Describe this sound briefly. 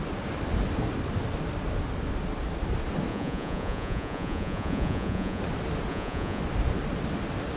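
Sea swell washing and breaking against rocks, a steady rushing surf, with wind gusting on the microphone in low rumbles.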